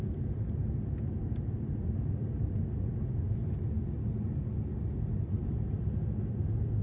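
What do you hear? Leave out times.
Steady low rumble of an Airbus A350-900 on final approach, heard from inside the cabin: the noise of its Rolls-Royce Trent XWB engines and the airflow around the aircraft.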